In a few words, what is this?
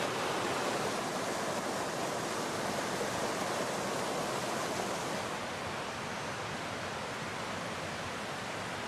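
rushing noise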